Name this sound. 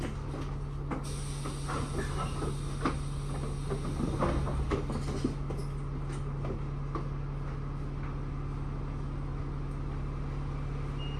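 bus engine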